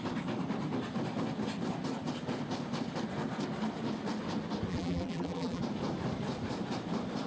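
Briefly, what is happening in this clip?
A steam-hauled train running at speed: the locomotive's exhaust beats in a rapid, even rhythm over the running noise of the carriages, heard from an open carriage window.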